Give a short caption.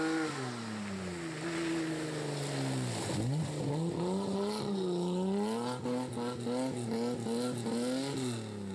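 BMW E30 rally car engine revving hard on a muddy gravel stage, its pitch climbing and dropping through gear changes and lifts.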